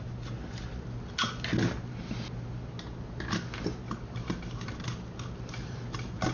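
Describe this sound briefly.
Small clicks and taps of a precision screwdriver driving screws into the plastic retrofit back of a TBS Crossfire Micro TX V2 module.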